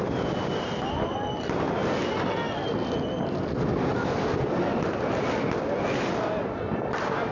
Berlin: Vermessungspunkt Friedelstraße / Maybachufer - Klangvermessung Kreuzkölln ::: 01.01.2013 ::: 00:44